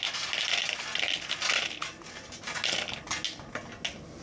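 Roasted cocoa beans tipped off a metal baking tray, rattling and clattering into a plastic bowl in a series of bursts that thin out and stop about three and a half seconds in.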